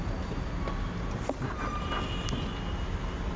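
Go-kart engines running in a steady low rumble, with a few light clicks and knocks from the kart, one about one and a half seconds in.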